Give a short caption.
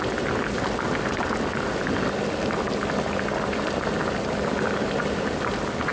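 A pan of doenjang jjigae (soybean-paste stew with beef brisket) boiling: dense, crackling bubbling with a few sharper clicks.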